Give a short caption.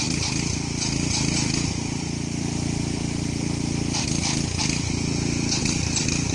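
Small engine running steadily at an even pitch, with high hissing and ticking coming and going over it.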